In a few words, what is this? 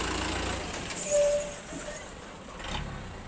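vehicle horn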